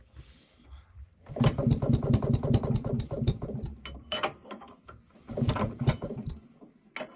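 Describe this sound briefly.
Willys 32-volt light plant's two-stroke engine being started: it fires in several short bursts of rapid strokes that die out.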